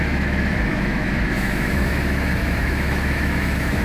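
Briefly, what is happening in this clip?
Steady, unbroken drone of a small air compressor running to feed a gravity-feed spray gun, with the gun's air hissing as it sprays paint.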